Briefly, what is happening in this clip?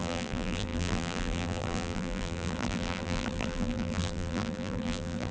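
Touring skis sliding and scraping over snow, with sharp irregular clicks and taps from the pole plants and bindings.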